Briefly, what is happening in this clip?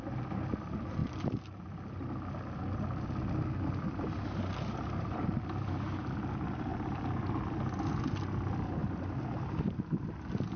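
Small fishing boat's engine running steadily, with wind buffeting the microphone.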